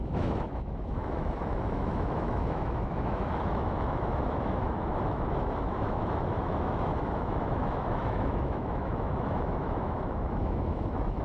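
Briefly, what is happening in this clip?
Strong wind buffeting the camera's microphone in a loud, steady rush.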